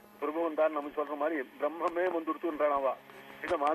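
Only speech: a man talking, on a narrow-band recording with little above the middle of the voice range, over a steady low hum.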